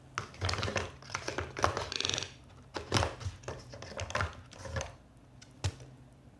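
A toco toucan's bill tapping, knocking and scraping against a cardboard phone box and the cable and contents inside it: an uneven run of sharp clicks and knocks with a short rattle near the middle, stopping about a second before the end.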